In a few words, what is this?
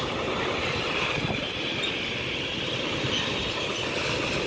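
freight train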